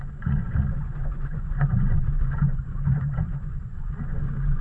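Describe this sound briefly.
Choppy water slapping and knocking against the hull of a small fishing boat, with wind rushing over the microphone.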